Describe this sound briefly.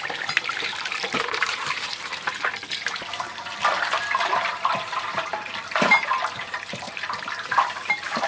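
Water from a hose running over a plucked duck carcass and splashing into a metal tray as it is rinsed and turned by hand.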